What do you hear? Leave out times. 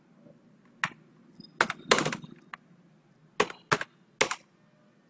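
Typing on a computer keyboard: irregular sharp keystrokes, some in quick runs, with pauses between.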